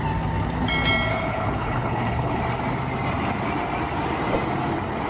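Heavy KTA-25 truck crane driving along a road: steady engine and tyre noise, with a brief high whine about a second in. The sound cuts off suddenly near the end.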